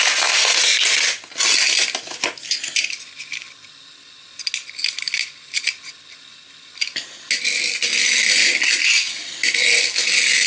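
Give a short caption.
Cardboard toy box being opened by hand and its clear plastic packaging crinkled and torn, in bursts of rustling and small clicks with a few short pauses.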